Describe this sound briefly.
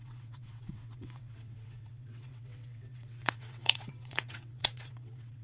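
Slime kneaded and squeezed with plastic fake snow worked into it, making a crispy slime: scattered crisp crackles and pops.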